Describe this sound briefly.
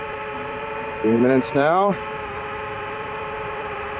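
DJI FPV drone's motors and propellers whining steadily in cruise, as a set of steady tones that drift slightly in pitch.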